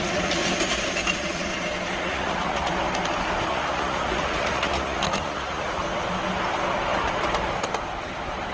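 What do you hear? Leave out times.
Wheels of a 7¼ inch gauge miniature railway train running along the track: a steady rumble and rattle of the wagons rolling on the rails.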